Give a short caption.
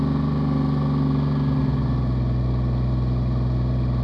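Sawmill's gasoline engine running steadily.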